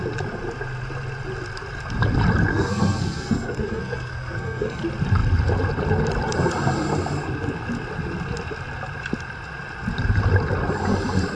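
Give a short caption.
Scuba diver breathing through a regulator, heard underwater.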